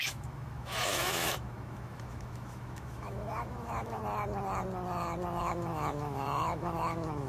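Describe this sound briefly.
Several short pet clips run together: people laughing, and a cat vocalizing in drawn-out calls.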